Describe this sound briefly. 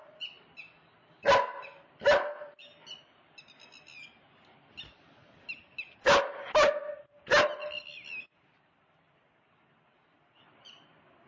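German Shepherd barking at birds outside a window.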